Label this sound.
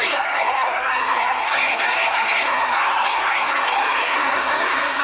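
race cars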